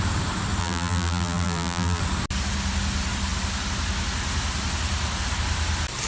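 A steady low mechanical hum with an even hiss over it, cutting out for an instant about two and a half seconds in.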